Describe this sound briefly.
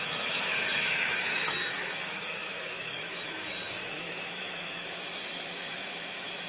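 Corded stick vacuum cleaner running.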